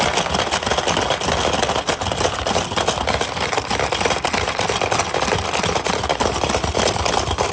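Rapid, continuous plastic clacking and rattling of a hungry frog marble game as the players hammer the frogs' levers, the frogs snapping out at the plastic balls. It thins out near the end.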